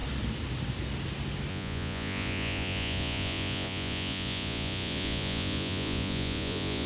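V3A-93-M2000 articulated tram rolling in and slowing to a stop on wet rails, heard over a steady hiss of rain and wet-road traffic. A higher hiss sets in about two and a half seconds in as the tram draws near.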